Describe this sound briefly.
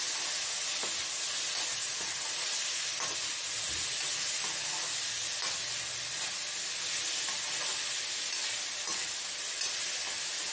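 Chopped tomatoes sizzling as they fry with onions and spices in a metal kadhai, while a long perforated metal spoon stirs them, scraping and giving sharp clicks against the pan now and then.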